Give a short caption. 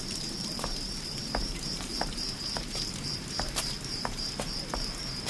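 Crickets chirping in a steady, fast-pulsing high trill, over a few soft, irregular clicks.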